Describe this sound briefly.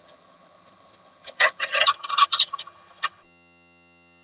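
Milling machine running.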